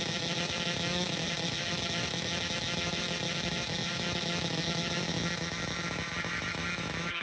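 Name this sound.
model aircraft engine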